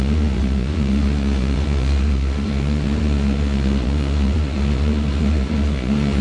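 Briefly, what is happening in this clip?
A ferry's engine running with a steady low drone, under the rush of water churning past the hull.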